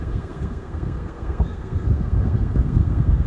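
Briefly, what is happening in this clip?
Low rumble of an idling vehicle engine with wind buffeting the microphone and low, indistinct voices.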